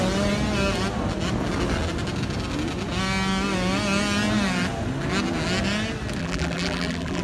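Several enduro dirt bike engines revving hard under load on a steep, sandy hill climb, the pitch repeatedly rising and falling as the riders work the throttle.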